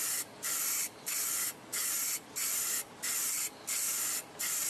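Aerosol spray paint can hissing in short, even bursts, about three every two seconds, each cut off by a brief gap as the nozzle is let go, laying down a light coat on bare metal.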